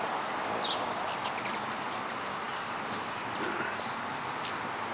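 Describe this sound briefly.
Steady, unbroken high-pitched drone of summer insects such as crickets.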